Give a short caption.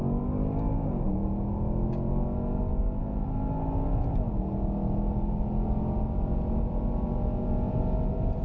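Porsche Panamera Turbo's twin-turbo V8 at full throttle from a launch, heard from the cabin.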